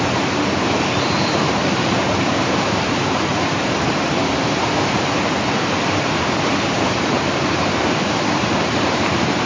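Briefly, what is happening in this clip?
Steady rushing noise, even throughout, with no distinct events.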